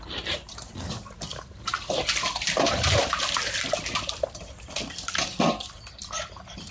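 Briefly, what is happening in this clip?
Puppies playing, giving short dog vocal sounds, with water splashing and scuffling as they paw at a metal water bowl on wet concrete.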